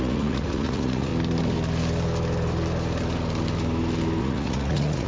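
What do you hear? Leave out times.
Walk-behind petrol rotary lawn mower running steadily while cutting grass.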